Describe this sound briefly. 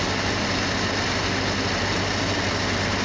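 Cessna 152's four-cylinder Lycoming engine and propeller running steadily in flight, heard from inside the cabin as a constant low drone under a wide rush of noise.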